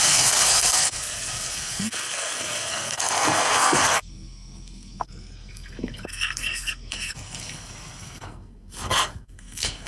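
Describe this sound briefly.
Kitchen cooking sounds.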